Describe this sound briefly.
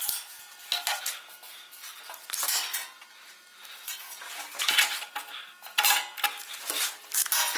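Sheet-steel floor panel and hand tools handled on a steel workbench: irregular metallic clinks, knocks and rattles.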